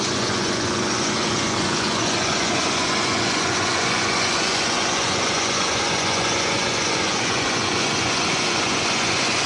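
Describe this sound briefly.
Wooden pompong motorboat's inboard engine running hard and steadily, heard from on board over the rush of spray and wake off the hull at speed.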